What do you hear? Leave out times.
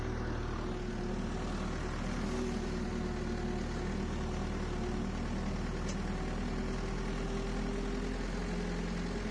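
Hindustan 80 tractor's diesel engine running steadily while driving and pulling a trailer.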